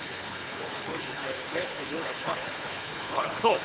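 Portable fire pump engine running steadily, with men shouting in the background, louder near the end.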